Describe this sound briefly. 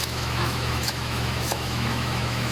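Steady low appliance hum, with scattered light clicks and taps from hands handling fried chicken pieces on a paper-lined plate.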